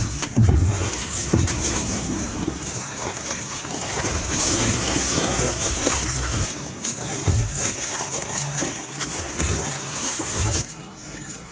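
Water splashing and sloshing continuously as a black bear thrashes about in a round plastic tub of water, with repeated heavy surges of water.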